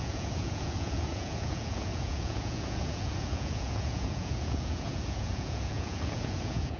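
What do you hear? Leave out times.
Athirappilly waterfall in full flood: a loud, steady rush of falling water.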